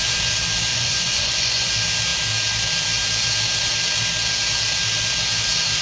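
PowerSmith 3-in-1 ash vacuum running with its nozzle sucking up ash: a steady rush of air over a low motor hum, with a faint steady whistle.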